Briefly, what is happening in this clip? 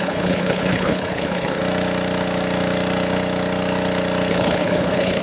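Small engine-driven water pump running steadily, pumping creek water out through its hose.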